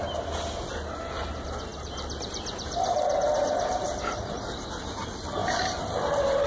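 Two long, drawn-out animal calls, the first about three seconds in and a longer, slightly falling one from about six seconds.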